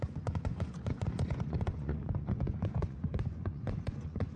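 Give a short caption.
Aerial fireworks display bursting without a break.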